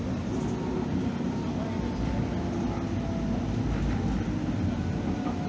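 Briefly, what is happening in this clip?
Calgary CTrain light rail car running, heard on board: a steady rumble with faint motor whine tones that slide slowly up and down in pitch.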